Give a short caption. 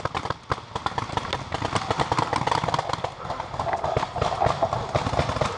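Paintball markers firing rapidly across the field, a dense crackle of sharp pops.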